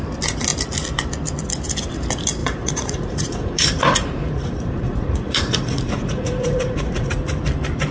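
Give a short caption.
Hands working a succulent in a small plastic pot of gritty potting mix: irregular crunches and sharp clicks of grit and plastic.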